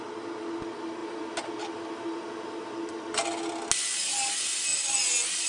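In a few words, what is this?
power tool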